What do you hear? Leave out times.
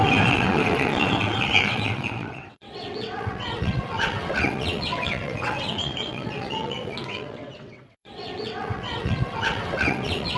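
Chicks and ducklings peeping, with many short chirps overlapping.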